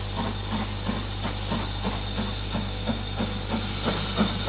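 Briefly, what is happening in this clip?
Steam locomotive (GNSR class F 4-4-0 No. 49 Gordon Highlander) working a train.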